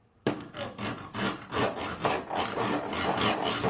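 A plastic toy saw scraped back and forth against a plastic toy workbench: a run of quick rasping strokes that starts suddenly about half a second in and keeps going.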